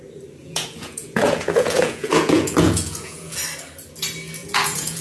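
A steel spoon clinking and knocking against a stainless-steel bowl of marinated chicken, a quick run of clinks and knocks lasting about two seconds, followed by a few fainter taps.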